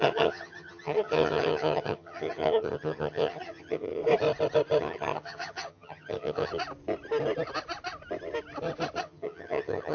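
A small flock of domestic grey geese honking and gabbling in quick, repeated bouts of calls, one bout after another with short pauses between them.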